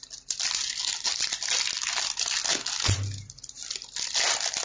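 A trading card pack wrapper being torn open and crinkled: a run of dense crackling and tearing, with a brief low thump about three seconds in.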